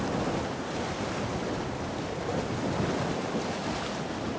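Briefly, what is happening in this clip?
Sea waves washing onto the shore, with wind buffeting the microphone.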